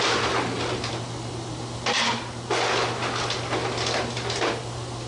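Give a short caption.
Ice cubes rattling as they are scooped from an ice bucket and dropped into a cup, in a series of short rattles, over a steady low hum.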